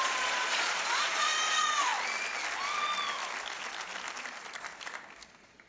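Studio audience applauding, with a few voices whooping over it; the applause fades away toward the end.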